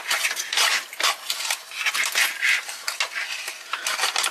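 Foil-lined food pouch crinkling and a metal spoon scraping inside it as the rehydrated chicken korma and rice are stirred and scooped: an irregular run of short rustles and scrapes.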